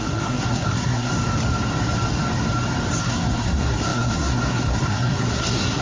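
Steady low background hum and rumble with a thin constant high tone, and a few faint soft rustles.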